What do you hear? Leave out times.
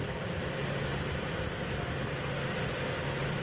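Ferry engines running steadily with a low hum, over the rush of the propeller wash churning the water astern.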